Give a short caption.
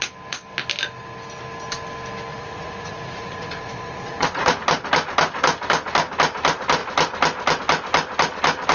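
Hand hammer forging a forge-hot kanna (Japanese plane) blade on an anvil.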